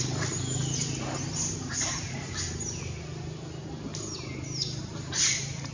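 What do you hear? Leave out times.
A string of short, high-pitched chirps and squeaks, most falling in pitch, over a steady low hum.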